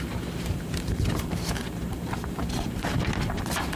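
Papers being handled and signed at a table close to the microphones: a handful of irregular light knocks and rustles over a low steady hum.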